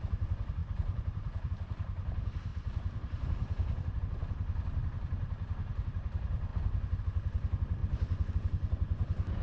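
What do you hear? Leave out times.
Can-Am Defender HD7 utility vehicle's engine idling steadily.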